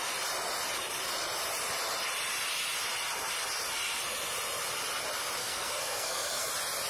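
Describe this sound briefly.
Pressure washer spraying: a loud, steady hiss of a high-pressure water jet from the wand striking the engine bay. It starts abruptly as the trigger is pulled.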